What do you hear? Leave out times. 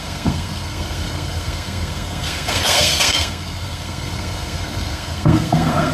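Water boiling in a saucepan on a gas stove, with scattered clicks and knocks as chopped onion, garlic, green chillies and leaves are scraped off a plate into the pot.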